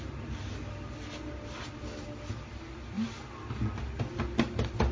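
A cotton towel dabbing and rubbing on a freshly shaved face and neck: soft rustles and pats that start about halfway through and come quicker near the end, over a low steady room hum.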